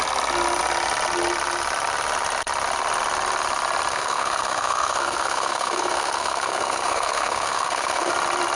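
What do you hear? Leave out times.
Small model steam engine for a paddle boat running steadily on compressed air, a continuous rapid hissing exhaust beat with mechanical clatter.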